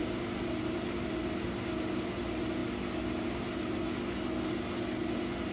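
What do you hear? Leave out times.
A 100-watt laser cutter running as it cuts MDF sheet: a steady, even machine hum with a constant low pitch, unchanging throughout.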